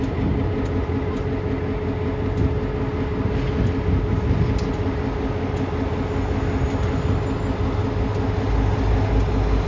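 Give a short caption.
Diesel locomotive idling with a steady hum.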